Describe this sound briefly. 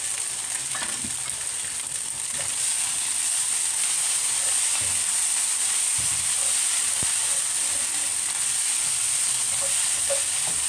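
Fried rice sizzling in a hot stainless steel wok while a spatula stirs and tosses it.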